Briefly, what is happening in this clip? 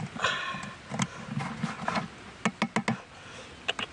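Small knife cutting and scraping the rim of an old plastic bucket, with scattered clicks and taps of handling.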